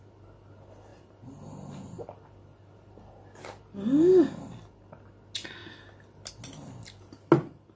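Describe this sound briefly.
A person drinking the last of the soto broth straight from a ceramic bowl: soft slurps, swallows and breaths through the nose.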